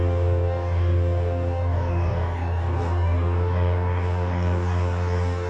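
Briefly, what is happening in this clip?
Paramotor engine and propeller running at steady power, a loud drone that holds one pitch.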